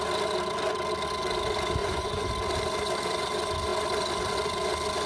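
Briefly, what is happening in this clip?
Bench drill press motor running steadily as its bit drills into a glass bottle under water.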